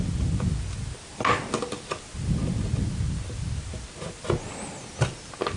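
Handling sounds of a DDR4 RAM stick being lined up and fitted into a motherboard's plastic memory slot: one sharp click about one and a half seconds in, then a few faint taps and light rubbing.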